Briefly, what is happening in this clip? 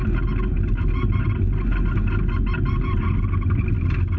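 Fiat Palio rally car's engine running hard under load, heard from inside the cabin while driving on a gravel stage, with steady road and gravel noise.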